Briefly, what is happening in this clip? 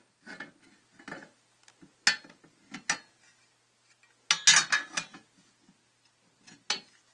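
Metal monitor-stand parts clinking and knocking as they are handled and fitted together: the metal bracket against the silver metal stand base, in scattered bursts of clinks.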